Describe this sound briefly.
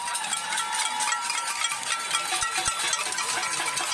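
A crowd banging metal pots, pans and lids in a cacerolada: a dense, unbroken metallic clatter of many strikes at once, steady in loudness throughout.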